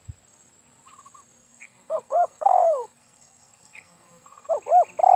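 Spotted dove cooing in two phrases a little over two seconds apart. Each phrase has two short rising-and-falling coos and then a longer, falling coo.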